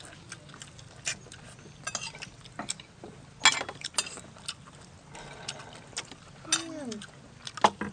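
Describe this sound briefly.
Eating sounds: spoons clicking on plates and crunchy chewing of grilled chicken, heard as irregular sharp clicks and crunches.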